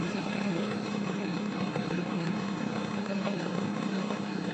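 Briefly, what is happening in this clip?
Small 50 cc moped engines, a Toros M50 and a Jawa Mustang, running at a steady cruising pace side by side: an even engine drone with a constant rush of wind noise over it.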